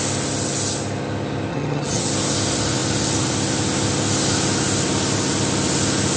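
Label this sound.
spray gun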